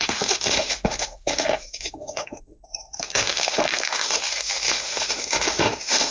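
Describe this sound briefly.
Clear plastic shrink-wrap being torn and peeled off a DVD case.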